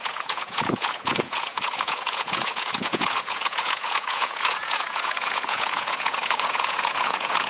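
Hooves of a herd of Icelandic horses clattering on an asphalt road: a dense, irregular run of rapid clip-clops from many horses at once.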